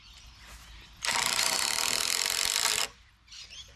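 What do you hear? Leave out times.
Cordless impact driver driving self-tapping screws in two runs.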